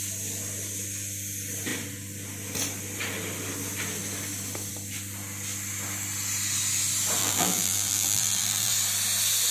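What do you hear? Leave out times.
Hot air rework gun blowing on a motherboard to desolder a small 8-pin IC.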